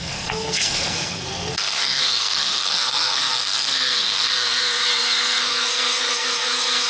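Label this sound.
angle grinder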